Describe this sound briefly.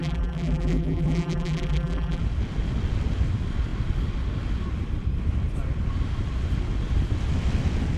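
Wind rushing over the camera microphone in flight under a tandem paraglider.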